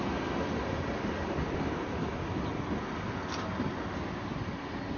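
Tram cars rolling past close by on street track: a steady, loud rumble of steel wheels on the rails.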